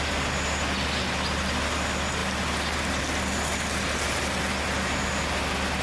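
Dayang cargo motor tricycle's engine idling with a steady low hum.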